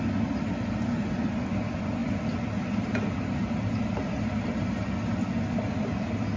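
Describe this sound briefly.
Chopped red onion and garlic sizzling in hot oil in a non-stick frying pan while being stirred with a wooden spatula.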